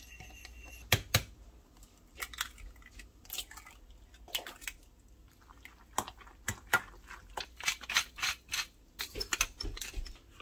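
Utensils tapping and clicking against dishes: many short, light, irregular clicks, coming thicker in the second half.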